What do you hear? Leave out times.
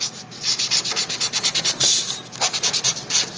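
A felt-tip ink pen scratching across drawing paper in runs of quick, short hatching strokes, with brief pauses between runs.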